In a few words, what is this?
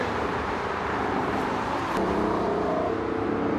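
race car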